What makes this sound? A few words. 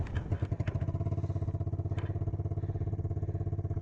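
ATV engine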